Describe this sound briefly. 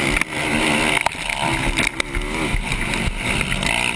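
Yamaha YFZ450R quad's single-cylinder four-stroke engine racing hard, its pitch rising and falling again and again as the throttle is worked through the corners and straights. A constant rush of noise lies over it, with scattered knocks from the bumps, as picked up by a helmet camera.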